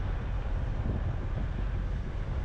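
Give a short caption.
Steady low rumble of a car on the road, with wind buffeting the microphone.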